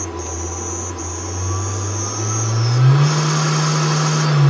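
3020 CNC router's spindle motor running with a steady whine. About two seconds in it speeds up, its pitch rising, then holds and slows back down near the end.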